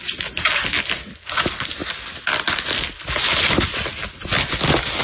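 Bubble wrap crinkling and crackling in irregular spurts as hands pull a boxed radio out of it.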